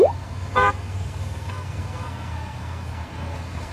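Low, steady rumble of a car cabin in slow traffic, with a short car-horn honk about a second in and two fainter brief horn-like tones a little later.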